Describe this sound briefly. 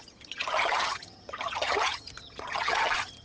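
Muddy water splashing as hands grope through a flooded mud pit for fish.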